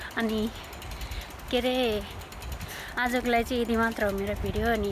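A woman's voice in short pitched phrases, with a low rumble underneath.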